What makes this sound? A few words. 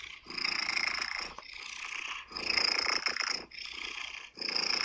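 cat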